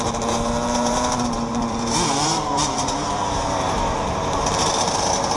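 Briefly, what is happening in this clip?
Sport quad and dirt bike engines running as the group rides along.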